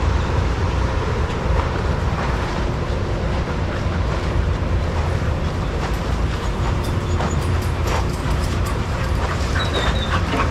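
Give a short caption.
Dog panting in a play yard over a steady low rumble.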